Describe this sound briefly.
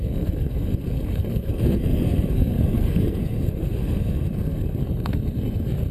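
Wind buffeting the microphone of a camera mounted on a hang glider in flight: a steady low rumble that rises and falls a little.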